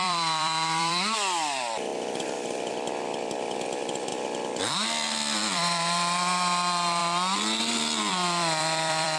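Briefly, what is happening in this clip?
65cc two-stroke race chainsaws running flat out through a timber cant in a three-cut race, one saw after another.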